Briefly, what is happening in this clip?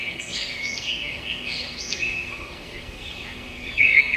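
Small birds chirping in rapid clusters of short, high calls.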